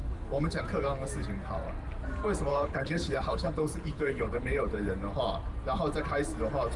Qingdao E. Rd., Taipei City - Protest
Walking through the site in protest, People and students occupied the Legislature
Binaural recordings